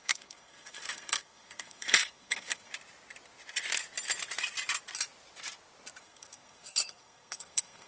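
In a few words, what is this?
fire bowl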